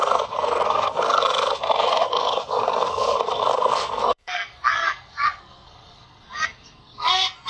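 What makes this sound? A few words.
duck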